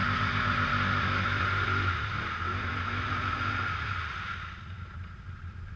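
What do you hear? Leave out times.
Can-Am Outlander ATV engine revving up and down again and again as the quad churns through deep mud, over a steady engine drone.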